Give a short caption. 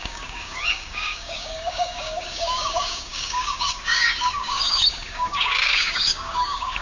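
Small birds calling: a busy scatter of short chirps and twitters.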